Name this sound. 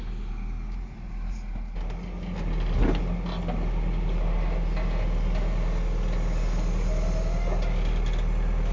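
backhoe loader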